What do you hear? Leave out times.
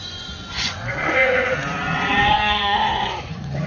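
Sheep in a flock bleating: several wavering, overlapping calls.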